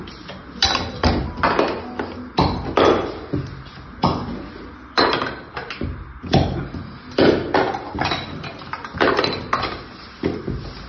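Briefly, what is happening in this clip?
Plastic cupping cups and a hand vacuum pump, handled, pumped and taken off the back: irregular sharp clicks, taps and clinks, some quite loud.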